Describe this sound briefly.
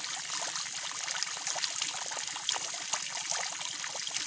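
Water falling in thin streams onto the surface of a garden pond, splashing steadily with a dense hiss of droplets.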